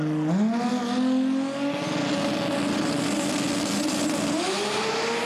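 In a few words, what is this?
race car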